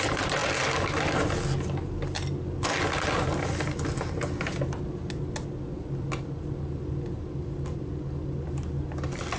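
Semi-sweet chocolate chips being shaken out of a plastic bag into a measuring spoon: a rustle with a patter of small clicks for the first couple of seconds, another short burst about three seconds in, then a few scattered clicks.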